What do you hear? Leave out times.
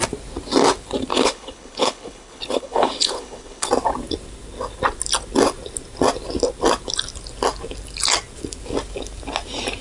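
A person chewing and biting grilled pork and fresh greens: irregular crunches and mouth clicks, with a few louder bites spread through.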